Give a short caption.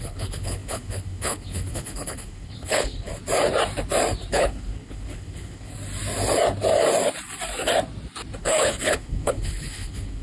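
Coloured pencil scratching on sketchbook paper in short, light strokes, faint throughout.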